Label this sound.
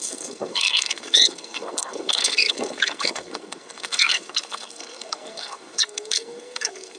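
puppy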